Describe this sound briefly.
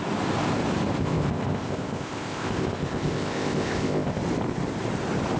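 River in flood: a loud, steady rush of floodwater pouring over a weir and churning downstream.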